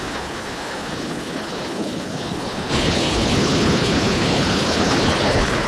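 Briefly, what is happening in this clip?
Ocean surf breaking and washing around close at hand, a steady rush of foaming water.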